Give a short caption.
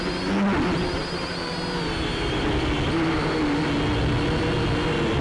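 Syma X5SC-1 quadcopter's four small brushed motors and propellers whirring in flight, loud and close on its own onboard camera. The pitch rises and falls a little as the motor speed changes.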